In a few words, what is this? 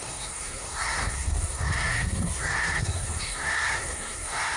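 bird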